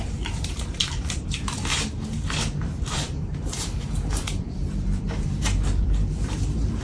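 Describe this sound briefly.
A person chewing mouthfuls of crisp fresh lettuce leaf wrapped around spicy shrimp larb, with many small sharp crunches and crackles close to the microphone.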